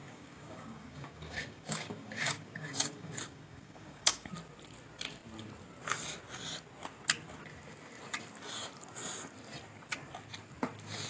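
A person eating rice by hand from a steel plate: faint chewing and mouth sounds with scattered small clicks and crunches, the sharpest about four seconds in.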